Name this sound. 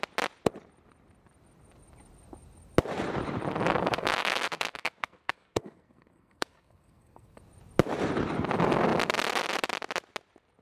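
fireworks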